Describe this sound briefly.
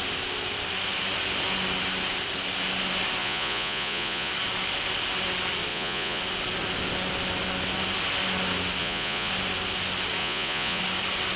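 Blade mCP X BL micro RC helicopter in flight, its brushless motors and rotors making a loud, steady whine with high tones that waver slightly, heard through a camera mounted on the helicopter.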